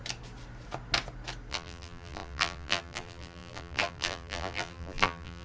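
A tarot deck being handled and shuffled by hand: an irregular run of light card clicks and slaps, about four a second, ending as a card is laid down on the cloth.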